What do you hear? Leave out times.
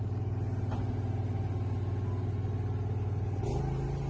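Asphalt paving machinery running: the diesel engines of a dump truck, asphalt paver and roller, with a plate compactor, make a steady, loud engine hum.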